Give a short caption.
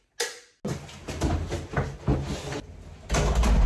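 An apartment's wooden front door being shut and locked: knocks and clicks from the handle and lock.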